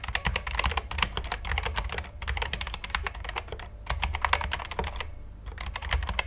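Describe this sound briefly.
Steady typing on a Gigabyte Aorus K9 Optical keyboard with Flaretech Red linear optical switches and ABS keycaps.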